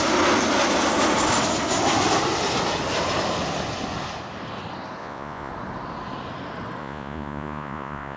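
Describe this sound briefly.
Jet airliners on landing approach passing low overhead.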